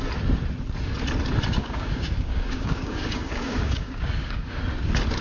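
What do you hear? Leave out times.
Mountain bike (a Pivot Firebird 29) ridden fast down dirt singletrack: tyre roar and a continual clatter of small rattles from the bike over rough ground, under heavy wind noise on the camera microphone.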